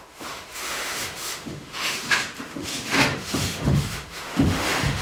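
Rustling, shuffling and knocking of someone moving about close to the microphone and handling a fabric puppet, with a few dull thumps in the second half.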